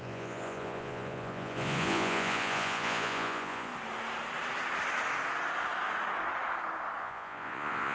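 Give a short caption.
2021 Audi A8 L 60 TFSIe's 3.0-litre turbocharged V6 accelerating hard from a standstill, its pitch rising and stepping down at upshifts. Later the car comes back at speed, engine and tyre noise building as it nears.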